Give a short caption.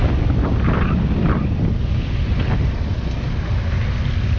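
BMW F800 motorcycle's parallel-twin engine running steadily while riding, with heavy wind noise buffeting the microphone.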